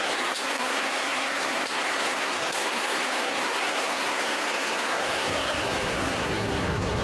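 Steady rain hiss with a few sharp ticks of drops; a deeper rumbling layer joins about five seconds in.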